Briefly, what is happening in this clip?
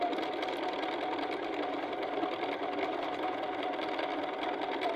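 Bernina sewing machine stitching at a steady speed through several layers of fabric.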